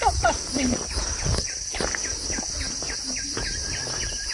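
Steady high-pitched drone of forest insects, with a bird giving a quick run of short repeated chirps in the second half.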